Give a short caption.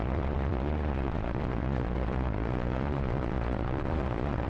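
Motorcycle engine running steadily at speed under heavy wind rush over the microphone, very loud throughout.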